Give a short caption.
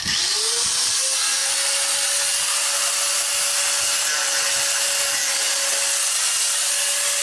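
Electric angle grinder spinning up and running free with a steady whine.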